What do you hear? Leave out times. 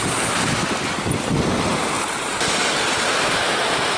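Small lake waves breaking and washing up onto a sandy beach, a steady rushing noise, with wind on the microphone.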